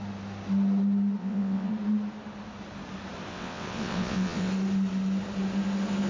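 Ferrari 458 Italia's V8 running at steady revs in a road tunnel, a strong, even drone. It is loudest about half a second in, drops off a little past the middle, then builds again.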